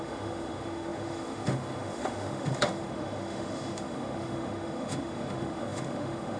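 Print Rite 3D printer's extruder head humming steadily while it feeds filament in after the extruder has been heated. A few light clicks come from fingers handling the filament and the extruder's plastic lever.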